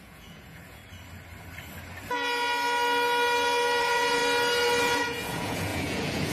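Diesel locomotive approaching with its engine rumble steadily building, then sounding one long horn blast of about three seconds as it passes close by. The engine and wheel noise carries on after the horn and then cuts off suddenly near the end.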